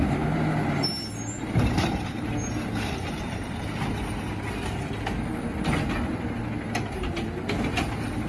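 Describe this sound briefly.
Automated side-loader garbage truck at work.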